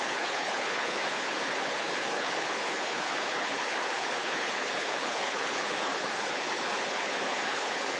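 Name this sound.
rain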